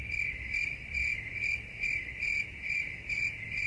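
A high chirping that pulses evenly about twice a second, like a cricket, over a low hum.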